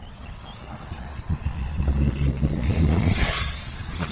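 Electric RC car driving on a dirt track: a thin motor whine that wavers up and down in pitch over the first couple of seconds. About three seconds in comes a short gritty hiss like dirt being thrown up, over low buffeting rumble.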